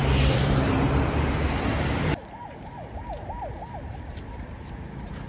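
Loud outdoor noise, then, after a sudden drop, an emergency-vehicle siren in fast yelp mode: a tone rising and falling quickly about six times over quiet street traffic.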